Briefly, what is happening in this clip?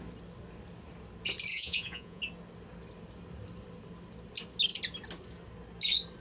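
Lutino Fischer's lovebirds giving short, shrill, high-pitched chirps in brief clusters, about six bursts spread over the stretch.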